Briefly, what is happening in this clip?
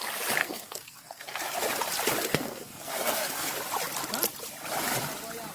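Legs wading through shallow, muddy swamp water.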